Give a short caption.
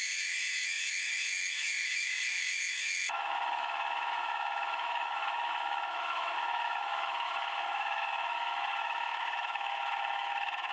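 End mill in a milling machine cutting a cast iron cylinder cover, a loud steady whine made of many tones.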